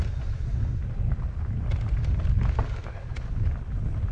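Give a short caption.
Mountain bike riding down a rough trail: a steady wind rumble on the microphone, with frequent sharp clicks and knocks from the bike jolting over the ground.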